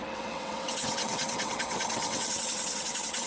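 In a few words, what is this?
wire brush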